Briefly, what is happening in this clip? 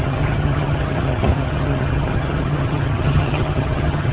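Steady low rumble of meeting-room background noise, with a faint steady tone above it and no speech.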